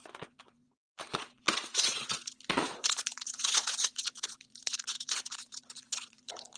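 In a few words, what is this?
foil wrapper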